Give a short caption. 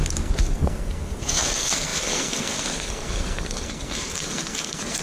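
Leafy branches rustling and crackling up close as they are gathered and bundled by hand, with many short sharp ticks.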